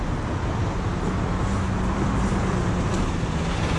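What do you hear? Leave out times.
Road traffic going past close by: the engines of a truck, cars and a bus rising and falling over a steady rush of tyre and wind noise.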